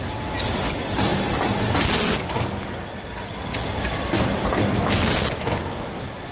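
Automatic surgical face-mask making machine running: steady mechanical clatter with scattered clicks and two short hissing bursts, about two seconds in and again about three seconds later.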